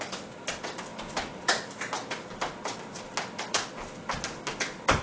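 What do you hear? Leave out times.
Tap shoes striking a hardwood floor as a tap routine is danced through.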